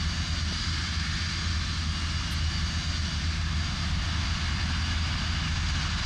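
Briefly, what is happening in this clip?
Boeing 747-400's four jet engines at takeoff power: a heavy rumble with a high whine, growing steadily louder as the airliner lifts off and comes closer.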